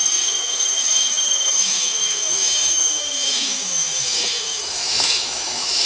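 Rainforest insects droning: a steady high-pitched whine, joined in the second half by a pulsing chorus.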